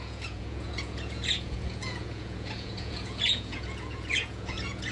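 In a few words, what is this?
parakeet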